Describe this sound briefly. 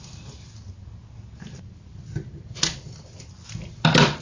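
Scattered light metallic clicks and knocks as steel brake shoes and adjuster parts are handled and seated on a Classic Mini rear drum-brake backplate.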